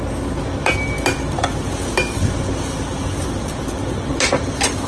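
A spoon clinking against a stainless-steel saucepan of tea as it is stirred: about six sharp clinks, a couple of them ringing briefly.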